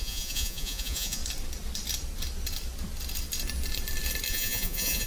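A kitchen knife blade scraping through a beard close to a binaural microphone: a steady run of fine, crackly scratches over a low hum.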